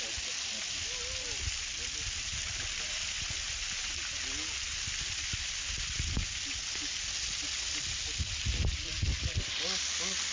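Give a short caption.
Steady hiss of water spraying from an overhead shower onto an elephant and splashing on the ground.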